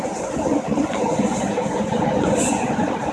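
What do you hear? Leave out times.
Steady mechanical drone of running machinery, as on an offshore platform, with a few faint knocks over it.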